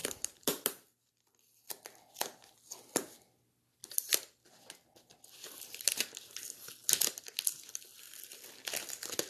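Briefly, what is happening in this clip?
Takeout food wrapping being crinkled and torn, in irregular bursts of rustling with short pauses.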